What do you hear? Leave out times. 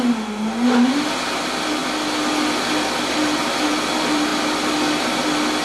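Countertop blender puréeing thick carrot-top hummus in two runs.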